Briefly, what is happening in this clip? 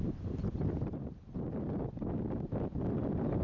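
Wind buffeting the microphone.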